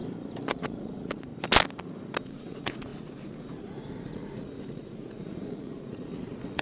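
Yamaha two-stroke single-cylinder motorcycle engine running steadily, with a handful of sharp knocks over it, the loudest about one and a half seconds in and one more near the end.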